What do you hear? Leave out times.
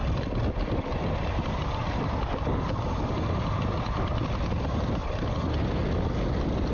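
Sur-Ron Light Bee electric dirt bike ridden over a rough dirt trail: the whine of its electric motor and chain drive, under wind buffeting the microphone and the rattle of the bike over the ground.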